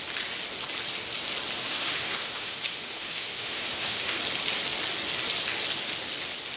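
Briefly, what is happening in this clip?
Heavy rain on a gas station canopy, with streams of runoff pouring off the canopy edge and splashing onto the wet pavement.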